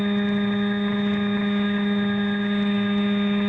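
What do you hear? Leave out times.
Electric motor and propeller of a model aircraft carrying the camera, a steady hum held at one unchanging pitch.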